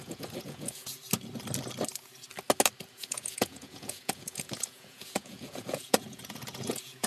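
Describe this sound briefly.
Leather and fabric being handled and worked on a cutting mat: scattered taps and scrapes, with stretches of firm rubbing as a hand tool is pressed back and forth over the lining fabric.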